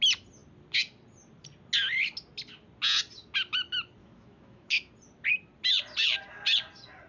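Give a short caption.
Long-tailed shrike (cendet) singing: a rapid string of short notes in runs.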